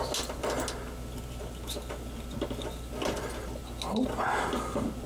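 Light rustling and scattered small clicks of insulated wires being handled as heat shrink tubing is slid over a soldered splice, over a low steady hum.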